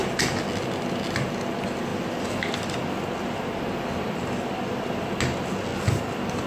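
Scattered sharp clicks and taps from the plastic frame and parts of a Kyocera DK-5140 drum unit being handled and fitted together by hand, over a steady low hiss.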